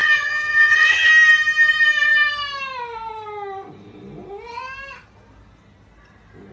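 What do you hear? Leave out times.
A cat yowling.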